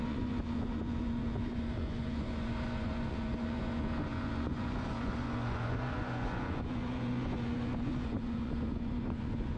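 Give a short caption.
A car driving: a steady engine hum over continuous road rumble, its pitch shifting a couple of times, with some wind on the microphone.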